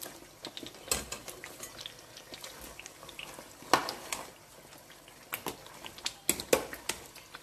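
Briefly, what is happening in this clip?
A spoon knocking and scraping against a pot as meat is stirred into thick fried tomato stew, with irregular clinks.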